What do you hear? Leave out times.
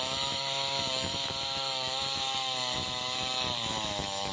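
Two-stroke chainsaw running at high revs while ripping a log lengthwise into planks, its pitch wavering as the load on the chain changes.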